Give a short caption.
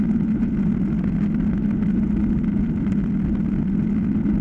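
Steady rumble of wind and tyre noise on a handlebar-mounted action camera on a moving time-trial bicycle.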